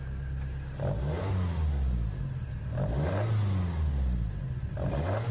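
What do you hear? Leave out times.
Toyota 3S two-litre four-cylinder with individual throttle bodies, swapped into an AE86, idling steadily.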